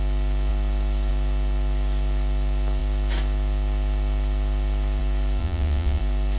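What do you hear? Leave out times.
Steady electrical mains hum with a few faint clicks now and then.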